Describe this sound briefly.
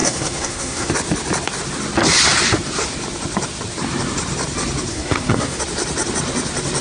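Pencil scratching on paper while colouring in a drawing: faint, irregular strokes, with a few louder scrapes scattered through.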